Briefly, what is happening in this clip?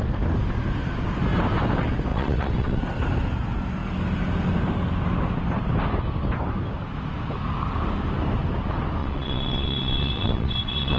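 Wind on the microphone and traffic noise while riding close behind a modified Honda Accord with a valvetronic exhaust.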